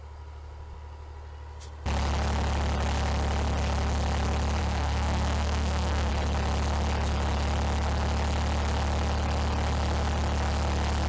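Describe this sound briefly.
HTZ T-150K tractor's diesel engine working across a field.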